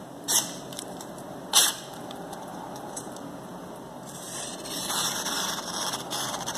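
An SRM 255L-GK folding knife's blade slicing through a sheet of printer paper: two short cuts about a half and one and a half seconds in, then a longer stretch of slicing and paper rustle over the last few seconds. This is the paper test of the factory edge, which cuts cleanly: a sharp blade.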